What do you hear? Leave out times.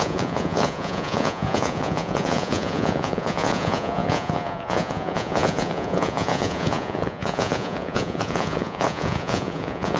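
Consumer fireworks firing in rapid volleys.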